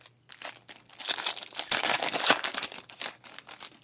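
Foil wrapper of a 2013-14 Upper Deck Team Canada hockey card pack crinkling as it is handled and opened, with a few short crackles first and the crinkling loudest about two seconds in.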